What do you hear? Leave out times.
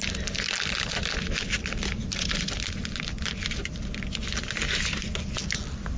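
Plastic wrap on a tray of bait anchovies crinkling and tearing as it is opened by hand, a run of small crackles with a few louder snaps.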